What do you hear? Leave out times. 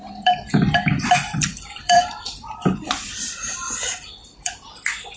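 A man chewing noodles close to the microphone, with wet lip smacks and short clicks of wooden chopsticks against the bowl.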